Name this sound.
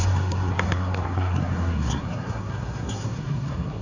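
river otter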